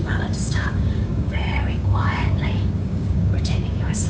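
A woman talking softly, close to a whisper, over a steady low hum.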